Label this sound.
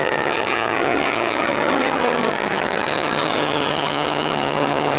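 turboprop aircraft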